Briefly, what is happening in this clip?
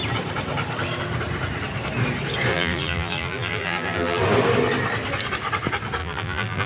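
Rottweiler panting quickly and steadily with its tongue out, hot and tired after a long drive.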